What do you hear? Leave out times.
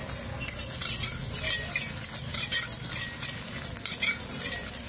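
Egg sizzling in a large iron wok as a steel spatula stirs and scrapes it, with sharp clacks of the metal spatula against the pan.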